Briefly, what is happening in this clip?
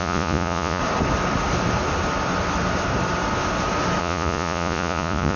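A steady low rumble.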